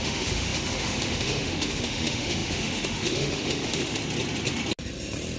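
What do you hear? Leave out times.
Vintage cars and motorcycles driving slowly past in a line, engines running at low speed.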